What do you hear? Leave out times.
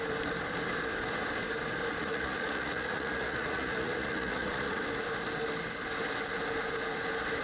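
Kawasaki ER-6n parallel-twin engine running under way, mixed with wind rush on a helmet-mounted camera.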